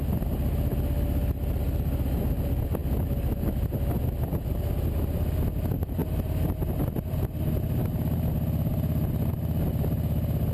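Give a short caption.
Kawasaki Vulcan Voyager VN1700 V-twin engine running steadily at cruising speed, mixed with heavy wind rush on the bike-mounted microphone.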